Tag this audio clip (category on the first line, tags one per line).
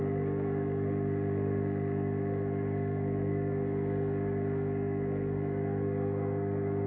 Sound effects > Objects / House appliances
appliances
deep
home
household
indoor
low